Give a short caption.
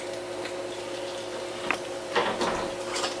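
Light clicks and taps of metal tongs against a frying pan as deep-fried Pop-Tarts are turned and lifted out.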